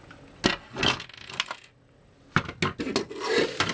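Hard plastic parts of a disassembled Nerf Tommy 20 blaster clacking and knocking against each other and a wooden tabletop as they are handled and set down: a string of sharp clicks, briefly pausing about two seconds in, then a busier run of clatter.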